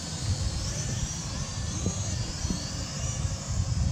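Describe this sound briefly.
Small DEERC D10 quadcopter's propellers whining high in pitch, the whine rising and falling as the drone flies, under a low rumble of wind buffeting the microphone.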